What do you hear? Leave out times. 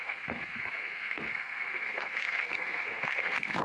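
Kayak paddling on the sea, with water splashing and rushing.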